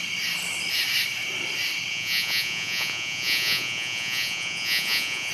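Chorus of night insects: a steady high-pitched trill with rhythmic chirping pulses over it.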